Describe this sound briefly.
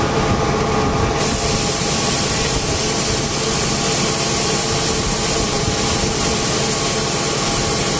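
Naili A55 rotary vane air compressor running with a steady hum and several steady tones.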